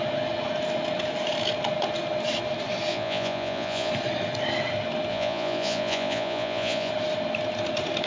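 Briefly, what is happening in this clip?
Scissors snipping through folded golden paper, with the paper rustling as it is handled.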